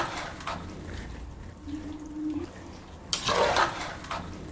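A metal ladle stirring soaked rice and water in a pressure cooker: two watery swishing strokes, one at the start and one about three and a half seconds in.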